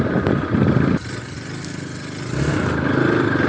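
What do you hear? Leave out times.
Hero Xpulse 200 4V's single-cylinder engine running as the motorcycle is ridden along a dirt trail.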